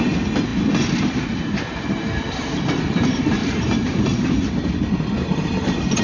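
Streamlined passenger cars rolling past close by: a steady rumble of steel wheels on the rails, with sharp clicks as the wheels cross rail joints.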